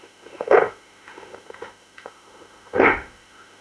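Handling noise from a paperboard product box turned over in one hand: a short scuff about a second in and a louder one near three seconds, with faint rustling between.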